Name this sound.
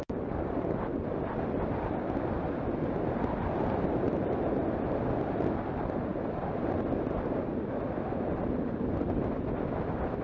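wind noise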